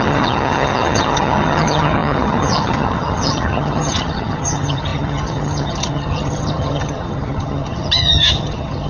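European starlings calling: scattered short high whistles and chirps, with one loud, harsh squawk near the end.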